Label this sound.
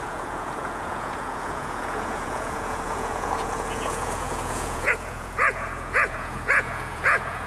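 dog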